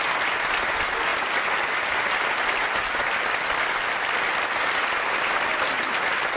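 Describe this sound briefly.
Concert audience applauding steadily: dense, even clapping with no letup.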